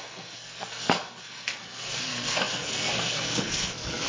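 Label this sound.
metal bucket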